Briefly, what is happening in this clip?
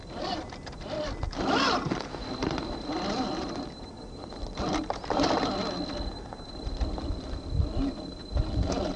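RC4WD Trail Finder 2 scale crawler's electric motor and gear drivetrain whining, the pitch rising and falling with the throttle as it climbs, with its tyres crunching and scraping over dirt and rocks.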